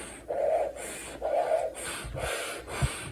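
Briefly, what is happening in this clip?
Close-up eating sounds.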